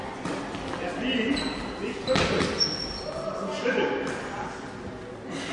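Handball game in a large, echoing sports hall: the ball bounces on the court floor a few times amid players' and spectators' voices.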